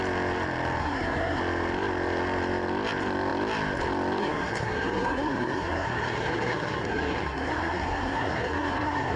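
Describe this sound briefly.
Off-road vehicle's engine running on a rough dirt trail.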